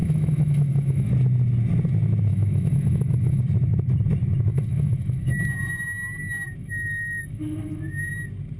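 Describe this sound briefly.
Rally car engine heard from inside the cockpit, running hard with the revs rising and falling.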